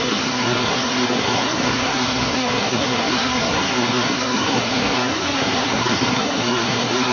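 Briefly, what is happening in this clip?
Steady electrical hum and fan whir from a powered CNC machine control cabinet holding servo drives, with a low, even hum under a fan-like hiss.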